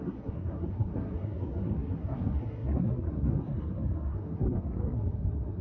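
Continuous low rumble of distant artillery shelling, swelling and fading.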